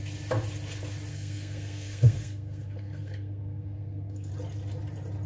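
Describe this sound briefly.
Kitchen tap running into a sink as something is rinsed under it, with a few knocks against the sink.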